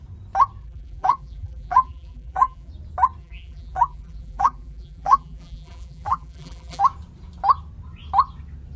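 White-breasted waterhen calling: a steady, evenly spaced series of short single notes, about three every two seconds.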